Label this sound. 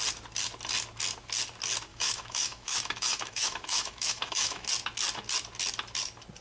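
ratchet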